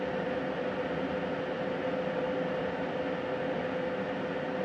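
Multipro MIG-MAG 350N G-KR inverter welding machine switched on and idling: a steady fan whir with a constant mid-pitched hum.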